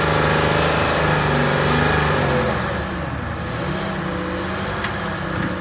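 Engine of an old heavy earthmoving machine running, steady and loud for about three seconds, then quieter as its pitch dips and rises again with the engine speed.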